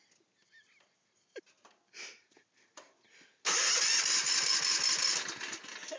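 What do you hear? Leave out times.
Riding lawn tractor's electric starter cranking the engine.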